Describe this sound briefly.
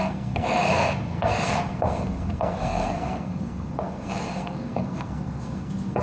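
Chalk drawing on a chalkboard: a run of faint scratchy strokes of uneven length, many starting with a short sharp tick as the chalk meets the board.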